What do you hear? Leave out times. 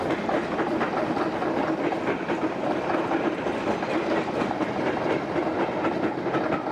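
GWR 4200-class 2-8-0 tank locomotive passing under steam with a goods train, its wagon wheels clattering over the rail joints.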